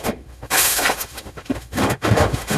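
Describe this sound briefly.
French-door refrigerator doors pulled open and groceries handled and set onto the shelves: a run of irregular knocks, clunks and rustles.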